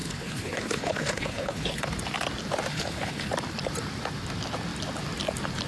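A Great Dane chewing and gnawing, with a quick run of sharp crunching clicks for the first few seconds that thins out to occasional clicks.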